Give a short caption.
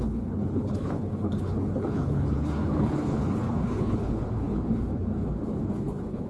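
Double-decker bus driving along, heard from inside on the upper deck: a steady low engine and road rumble with a hum, and scattered light clicks.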